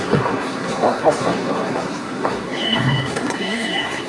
London Borough of Wandsworth, Greater London, UK - Clapham Junction Station
Waiting for the South West Train to Weymouth.
13 March 2015